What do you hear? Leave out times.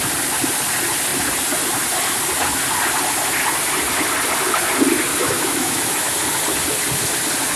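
Tractor-driven maize thresher running steadily while corn cobs are fed in, making a dense, even rushing noise as the drum shells the cobs and the kernels stream out.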